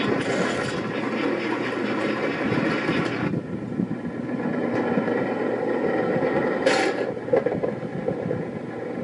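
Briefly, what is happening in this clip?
Toy train running along its track, a steady rumbling clatter.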